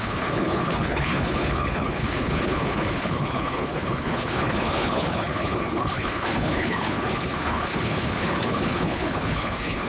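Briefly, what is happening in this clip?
Heavy machinery running steadily: a rumbling, clattering noise with a high whine held at one pitch for long stretches and scattered knocks, as a mini excavator with a grab works, loading mixed waste into a sorting-line hopper.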